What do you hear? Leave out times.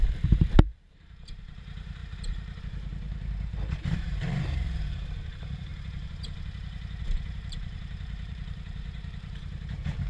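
ATV engine running through mud, a steady low drone.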